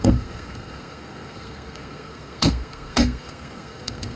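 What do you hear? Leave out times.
LEGO-compatible plastic bricks and minifigure parts being handled and pressed together, giving irregular sharp clicks and snaps with pauses between them. A faint steady hum runs underneath.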